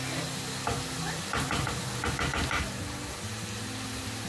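Wooden spoon stirring rice in a large pan of water, then a quick run of sharp knocks of the spoon against the pan about halfway through. Chopped onions sizzle faintly in oil under a low steady hum.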